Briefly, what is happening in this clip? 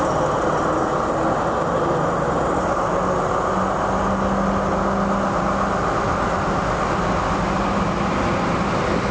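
Staten Island Railway LaserTrain passing at speed: the diesel engines of its Brookville BL20G locomotives droning steadily with the rumble of steel wheels on the rails.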